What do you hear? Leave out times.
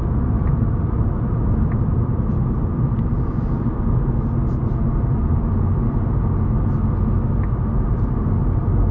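Cabin sound of a Volkswagen Golf with a 1.5 TSI four-cylinder petrol engine cruising: a steady engine hum under tyre and road rumble.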